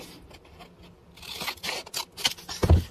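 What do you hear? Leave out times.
Sheets of craft paper rustling and sliding against a cutting mat as they are flipped over and pressed flat by hand.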